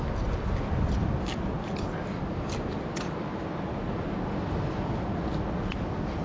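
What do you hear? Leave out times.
Ocean surf washing over a rock shelf, a steady wash of noise, with scattered small clicks up close.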